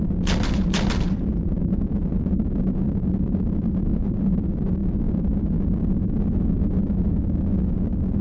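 A loud, steady low rumble, with two sharp cracks about half a second apart near the start.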